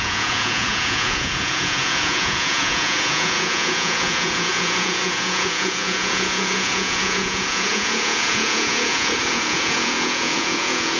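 Lifeboat's outboard engines running steadily on a dynamometer test, over a constant rush of spraying water. The engine note steps up slightly about three and a half seconds in.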